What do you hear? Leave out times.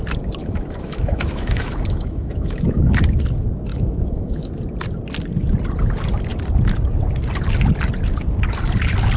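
Wind buffeting the microphone and water lapping against the hull of a small wooden outrigger boat on open sea, with scattered small knocks and taps.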